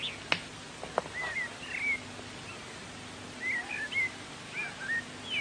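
Birds chirping in short, scattered calls that rise and fall, with two sharp clicks at about a half and one seconds in.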